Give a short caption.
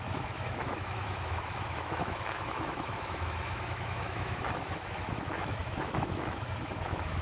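Storm wind buffeting the microphone over a rough sea, with the steady low hum of the fishing boat's engine underneath.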